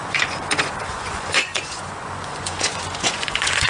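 A plastic bucket knocked a few times as it is handled, with one sharp knock loudest. Near the end a quick rattling clatter builds as chunks of gasifier fuel start pouring out of the bucket into the hopper.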